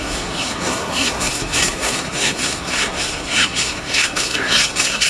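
Curved sickle-like steel blade being sharpened on a flat stone: a rapid back-and-forth scraping, about three strokes a second, growing louder toward the end.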